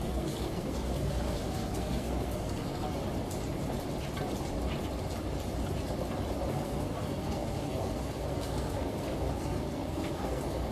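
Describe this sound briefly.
Layered ambient mix of steady rain patter and running shower water over a low, even washing-machine hum, with scattered small drip ticks.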